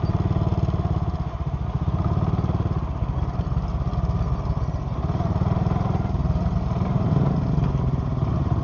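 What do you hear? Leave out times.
Motorcycle engine running steadily under load on an uphill ride, with a low rumble throughout.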